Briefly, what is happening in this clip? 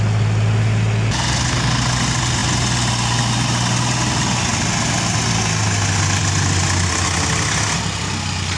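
Diesel tractor engines running steadily at an unchanging pitch, a deep drone.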